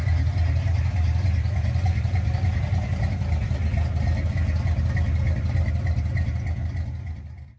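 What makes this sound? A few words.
car engine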